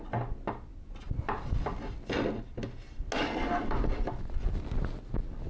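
Small Christmas ornaments and trinkets being handled and set down on a tiered tray: a scattered run of light clicks and knocks with some rustling.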